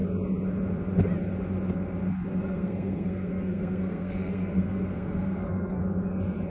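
Steady in-flight drone inside a KC-135R tanker's boom pod: engine hum and airflow rush with a constant low tone. There is one brief click about a second in.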